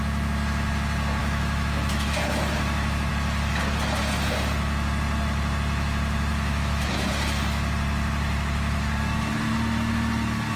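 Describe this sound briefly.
Flatbed tow truck's engine idling steadily with a low hum, and a few short bursts of noise over it.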